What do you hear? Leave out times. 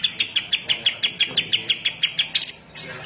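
Caged long-tailed shrike singing.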